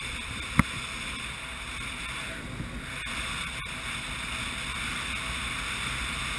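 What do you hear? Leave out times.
Wind rushing over the microphone mixed with longboard wheels rolling on asphalt, growing steadily louder as the boards gather speed downhill.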